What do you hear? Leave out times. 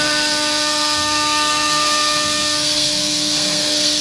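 Doosan DVF 6500 five-axis machining centre's spindle turning a half-inch three-flute ball-nose end mill at 18,000 RPM with a steady hum, while the cutter ball-tracks a curved surface in semi-finishing passes.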